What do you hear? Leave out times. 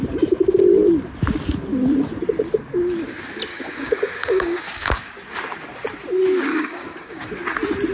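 Domestic pigeons cooing, a run of low warbling coo phrases one after another.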